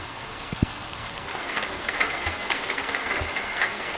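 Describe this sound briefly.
Steady rain falling, with drops spattering into shallow puddles on stone and ground.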